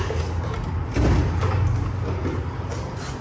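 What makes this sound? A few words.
hand tools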